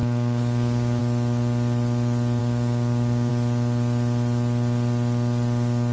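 Steady electrical mains hum with a stack of overtones, over faint hiss, on the broadcast audio feed.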